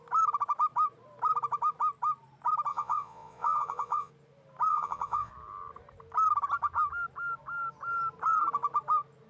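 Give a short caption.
Local zebra dove (perkutut) singing.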